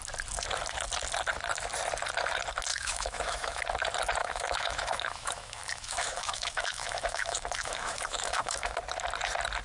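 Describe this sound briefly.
Close-miked chewing and crunching of roasted chicken in irregular, rapid crackles.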